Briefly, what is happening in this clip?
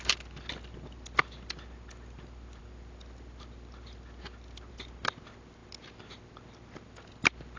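Small metal standoffs and screws being fitted by hand to a Raspberry Pi Zero circuit board, giving light, scattered clicks and ticks at irregular intervals.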